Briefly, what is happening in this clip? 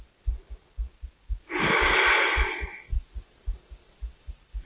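A woman breathing slowly and steadily while holding a yoga balance pose, faint.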